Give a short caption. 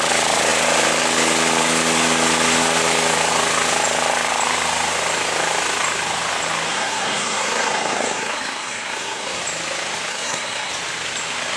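Bell 407 helicopter hovering and moving off: steady rotor and turbine noise.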